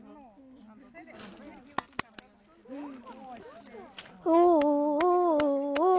Heessener Wald, Hamm, Germany - playing with mic and headphone
during the picknick we explore mic and headphone further...